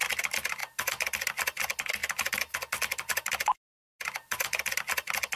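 Typing on an HP laptop's chiclet keyboard: a quick, continuous run of key clicks, with one louder click about three and a half seconds in and a short pause after it.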